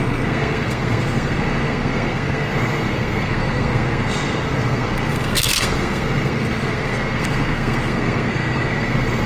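Steady low mechanical hum of the kitchen with a thin high whine over it. About five and a half seconds in comes a single sharp click.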